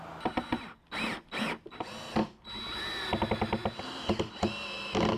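Cordless drill running in several short bursts with a whining pitch that rises and falls, fastening mounting hardware into the side of a plastic cooler. The longest burst comes near the end.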